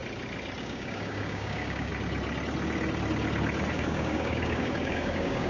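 Engine running with a steady hum that slowly grows louder.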